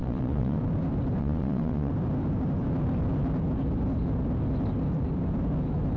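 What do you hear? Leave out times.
Steady cabin noise of an Airbus A320 in flight: a loud, even, low rumble of engines and airflow heard from inside the cabin, without change.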